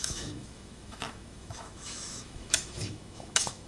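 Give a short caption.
Small dog sniffing around a dog biscuit on a tabletop, with a string of sharp clicks at irregular intervals.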